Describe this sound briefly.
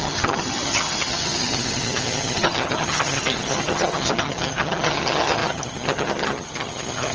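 1995 Ford L8000 garbage truck's engine running steadily behind the rear hopper.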